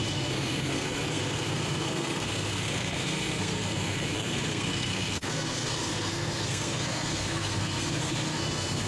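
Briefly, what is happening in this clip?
Belt grinder running with steel pressed against the abrasive belt: a steady, loud grinding hiss that throws sparks.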